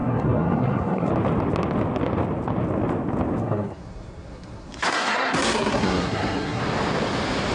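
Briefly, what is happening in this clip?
Buildings collapsing in explosive demolitions: a long, loud rumble of falling structure and debris.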